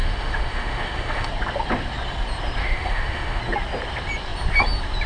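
Steady low rumble of wind and water around a small open boat, with a few faint short bird calls from gulls overhead.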